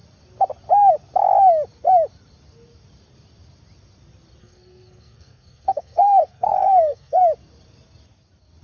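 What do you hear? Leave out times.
Spotted dove (tekukur) cooing.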